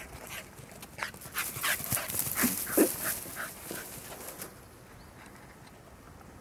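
Shiba Inu bounding through dry grass, a quick run of crackling rustles from about a second in until nearly four and a half seconds in. A couple of brief whines from the dog come near the middle, the loudest moment.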